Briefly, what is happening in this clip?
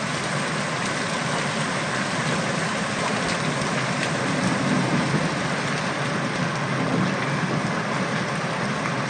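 Hailstorm: heavy rain and hail pelting the street, pavement and foliage in a steady, unbroken hiss.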